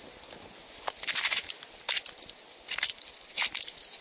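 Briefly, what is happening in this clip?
Rough stones being pressed and set into wet mud mortar by gloved hands: faint, scattered scrapes, crunches and small knocks of stone on stone.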